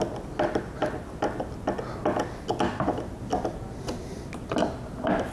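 Hand screwdriver driving the screws of a mounting plate bracket into a board: a run of faint, uneven clicks and ticks, about two or three a second.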